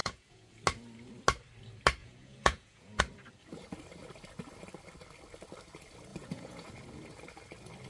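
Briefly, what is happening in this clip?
A hammer striking the wooden formwork boards and stakes.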